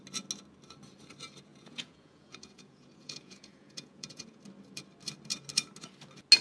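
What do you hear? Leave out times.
Small bolts and nuts being fitted and tightened on a sheet-metal fan blade hub with a small open-end spanner: scattered metal clicks, taps and short scrapes.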